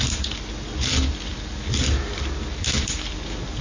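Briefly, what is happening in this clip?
A wooden pencil being twisted in a small handheld plastic pencil sharpener.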